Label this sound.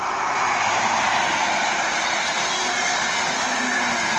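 train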